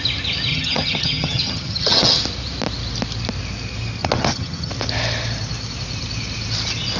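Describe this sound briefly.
Outdoor ambience.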